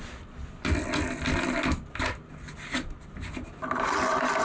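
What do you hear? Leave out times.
Handling noise of a brass instrument panel and its gauges on a wooden tabletop: scattered clicks, taps and knocks.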